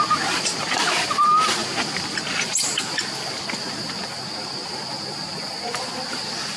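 Two short high squeaks from an infant macaque in the first two seconds, over a steady high insect drone. A few sharp clicks follow around three seconds in.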